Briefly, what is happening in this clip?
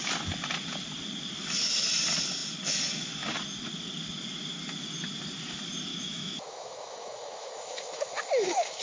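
Steady hissing outdoor night background, with occasional rustles and light knocks as sleepers shift on a plastic tarp.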